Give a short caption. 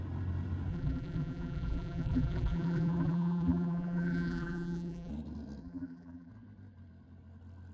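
Twin-turbo 2014 Dodge Viper's V10 engine running loud and low at idle and light throttle, blipped several times.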